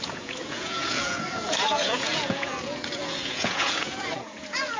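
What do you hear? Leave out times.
Low background chatter of several voices, with a few sharp knocks and scrapes of a long metal ladle against a large aluminium cooking pot as a thick pea gravy is stirred.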